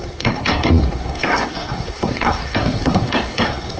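Wooden spoon stirring thick, stringy melted-cheese mıhlama in a nonstick pan, with irregular sharp clicks and knocks as the spoon strikes the pan.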